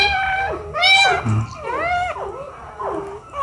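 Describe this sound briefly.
Two-week-old puppy crying.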